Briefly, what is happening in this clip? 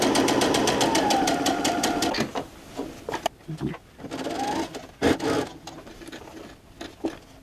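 Electric sewing machine stitching.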